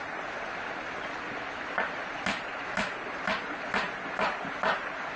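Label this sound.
chopping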